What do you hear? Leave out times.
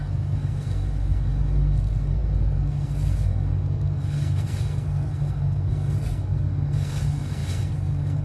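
A steady low hum runs under coconut milk with chilies simmering in a wok.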